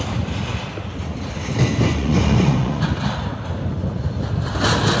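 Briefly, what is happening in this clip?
Double-stack intermodal well cars of a freight train rolling past close by, their steel wheels rumbling and clattering on the rail.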